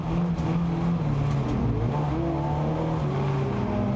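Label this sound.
race car engine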